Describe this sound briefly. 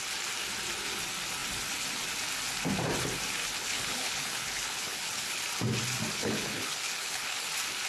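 Chicken and jackfruit pieces sizzling steadily in hot oil in a cast iron kadai, with a few sharp knocks scattered through.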